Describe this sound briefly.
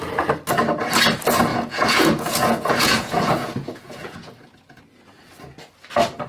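Wooden hand plane taking repeated quick strokes along a softwood strip, each stroke a shaving cut, while cutting a rabbet along its edge.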